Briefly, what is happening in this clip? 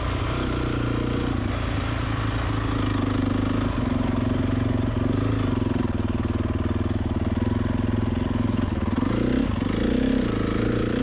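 Dirt bike engine running under way, its pitch rising and falling again and again as the throttle is opened and closed.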